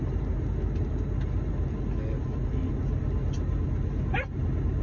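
Steady low rumble of a semi-truck's engine and tyres heard inside the cab, driving on a snowy road. A brief rising yelp cuts in about four seconds in.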